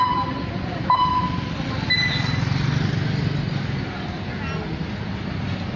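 Radio time-signal pips over a public loudspeaker: short beeps about once a second, then a higher, longer tone about two seconds in. They mark the hour just before the national anthem broadcast. Steady street noise with traffic runs underneath.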